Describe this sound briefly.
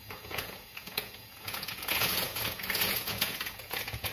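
Metal spoon clinking and scraping against a glass bowl as hot soup is stirred and eaten.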